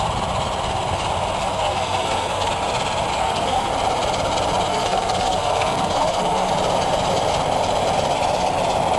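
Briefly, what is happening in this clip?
The three-cylinder LNER Peppercorn A1 Pacific steam locomotive Tornado and its train of coaches passing by.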